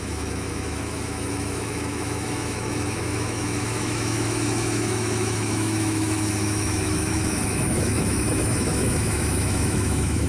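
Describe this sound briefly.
Heavy truck engines running as trucks work through a steep bend, the low rumble growing steadily louder as a dump truck comes close.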